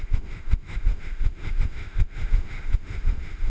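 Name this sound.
running footsteps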